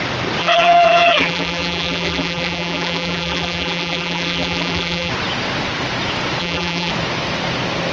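An animal calling twice near the start, each call long and held on one pitch, the second dropping slightly at its end. Under the calls is steady background hiss with a few faint chirps. The sound cuts off suddenly near the end.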